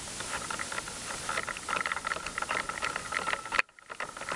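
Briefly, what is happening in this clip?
Footsteps and the knocking rattle of a firefighter's gear while walking, over a steady mechanical hum of fire apparatus running.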